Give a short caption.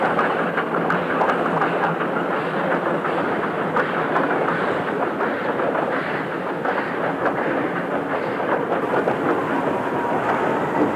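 Steam locomotive working under steam: a steady, dense rush of exhaust and escaping steam, with no separate beats standing out.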